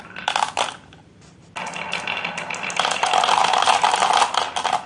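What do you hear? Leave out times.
Glass marbles rolling down a wooden zigzag marble slope, clicking against each other and the wood, in several runs of clatter with quiet gaps between.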